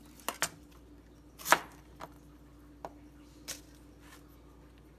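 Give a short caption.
Chef's knife cutting shallot and onion on a cutting board: irregular sharp knocks of the blade hitting the board, with a few longer, softer strokes between them.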